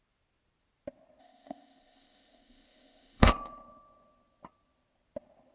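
A single shotgun shot from a Beretta 692 over-and-under, heard through a barrel-mounted ShotKam camera, about three seconds in, with a short ringing tail. A few faint clicks come before and after it.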